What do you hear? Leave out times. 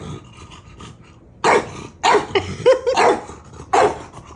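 French bulldog giving play barks.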